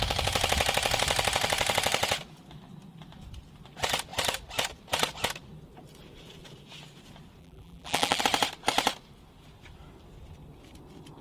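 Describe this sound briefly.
Airsoft electric rifles (AEGs) firing in rapid bursts.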